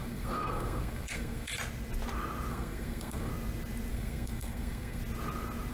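A few faint, sharp clicks of computer keys and mouse buttons over near-silent room tone, two of them in quick succession about one and a half seconds in.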